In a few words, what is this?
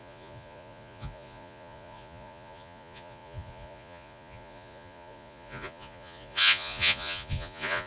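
hand rubbing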